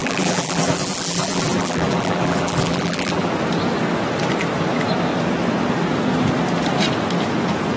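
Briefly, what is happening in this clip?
Two cats chewing and lapping food from plastic trays.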